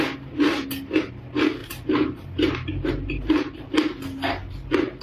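Close-up chewing of a mouthful of crushed ice, a steady run of crunches about two to three a second.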